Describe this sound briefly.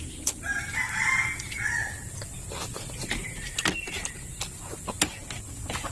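Chickens clucking, with a rooster crowing.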